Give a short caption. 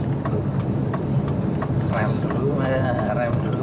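Steady low hum of a car's engine and tyres heard from inside the cabin while driving, with a few light clicks. Faint voices come and go.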